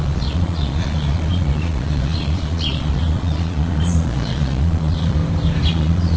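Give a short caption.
Birds chirping now and then, short high calls scattered throughout, over a steady low background hum.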